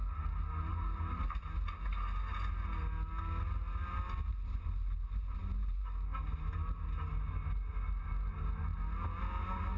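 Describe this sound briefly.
Dacia Logan race car's engine heard from inside the cabin, pulling hard with the revs climbing and dropping several times as it shifts through the gears, over a heavy, constant low rumble.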